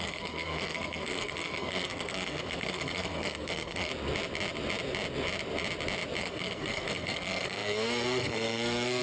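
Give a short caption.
Onboard sound of a 270 micro sprint's engine: it fades in rough and noisy.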